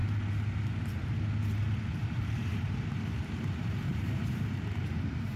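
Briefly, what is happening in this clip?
Tractor engine running steadily under load as it pulls a plough through the field.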